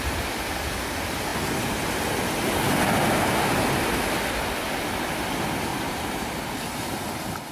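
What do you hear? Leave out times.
Sea surf breaking on a shingle beach: a steady wash of waves.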